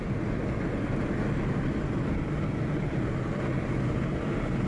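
Engine and tyre noise of a remapped Mini Cooper S, heard from inside the cabin while the car is driven along at speed; it holds at a steady level.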